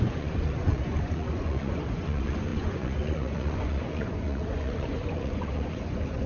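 Wind buffeting the microphone, with small waves lapping at the river's edge.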